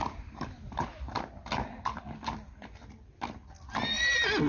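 Punjabi Nukra horse's hooves clip-clopping on a paved road at a walk, about two to three strikes a second, with a short pitched call near the end.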